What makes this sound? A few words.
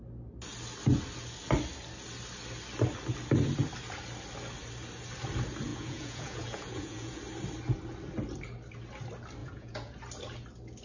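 water tap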